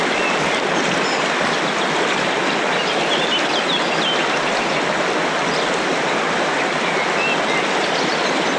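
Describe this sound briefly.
River water flowing steadily, with a few faint bird chirps.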